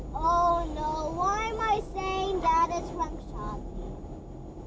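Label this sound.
child singing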